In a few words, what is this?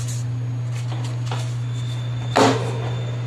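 phone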